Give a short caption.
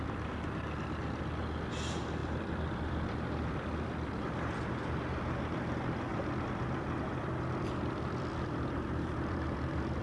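Heavy engines running steadily nearby.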